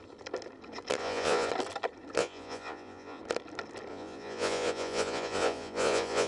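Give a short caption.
Mountain bike ridden fast over a dirt singletrack: a steady rush of riding noise that surges and eases, full of rapid rattles and knocks as the bike hits roots and rocks.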